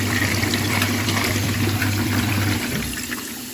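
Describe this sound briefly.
Siemens washing machine taking in water through its detergent drawer.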